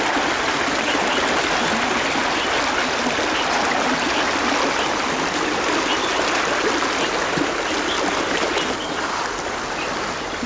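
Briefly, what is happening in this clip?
Shallow river water rushing and trickling over rocks.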